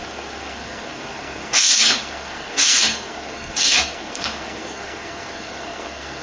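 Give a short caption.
Pencil drawn along a straightedge across a marble-print sheet.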